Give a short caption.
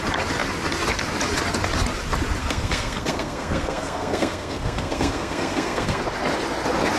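Mountain bike riding over loose, rocky shoreline: tyres crunching over stones and the bike rattling and clattering steadily with many small knocks.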